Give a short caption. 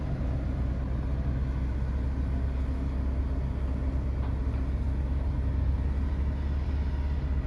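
Hitachi Zaxis 130 amphibious excavator's diesel engine running steadily, mostly low in pitch, while its long-reach boom and arm are worked.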